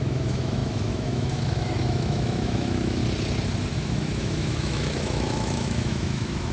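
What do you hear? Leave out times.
Steady low engine hum, like a motor vehicle idling.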